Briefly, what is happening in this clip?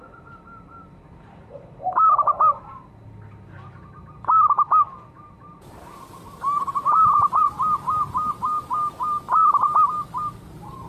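Zebra dove (perkutut) cooing.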